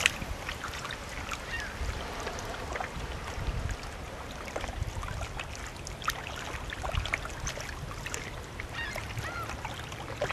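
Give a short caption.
A flock of birds calling as it flies overhead: many scattered short calls and chirps.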